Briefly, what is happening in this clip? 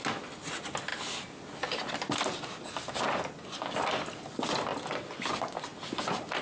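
Block of dry coco coir being scraped and crumbled by hand inside a plastic bag: fibres rustling and the bag crinkling in short scrapes.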